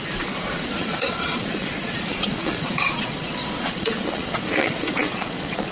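Metal spoons clinking against bowls while eating meatball soup. About five separate clinks, the sharpest about a second in.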